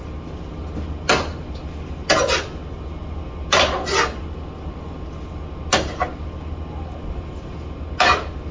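Cooking utensils knocking and scraping against a frying pan as pancit noodles are stirred and tossed. About half a dozen short strikes and scrapes come a second or two apart.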